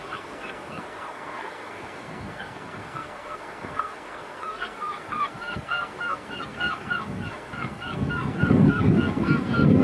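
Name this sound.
seabird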